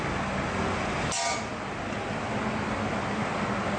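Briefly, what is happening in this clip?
Hammer striking a steel punch against a steel blade clamped in a vise.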